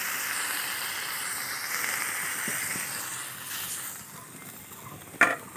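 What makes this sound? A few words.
frying food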